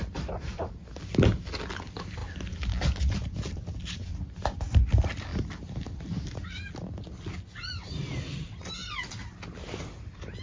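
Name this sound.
kitten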